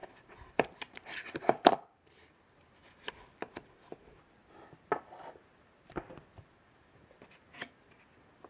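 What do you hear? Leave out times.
Cardboard tray and paper wrapping of an iPad mini box handled by hand.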